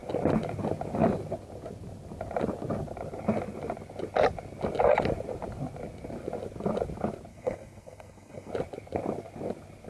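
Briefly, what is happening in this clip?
Mountain bike rolling along a rough dirt singletrack, its frame and parts knocking and rattling irregularly as it jolts over bumps.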